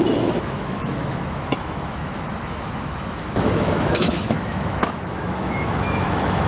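Skateboard wheels rolling over rough asphalt, with a few sharp clacks and knocks of the board.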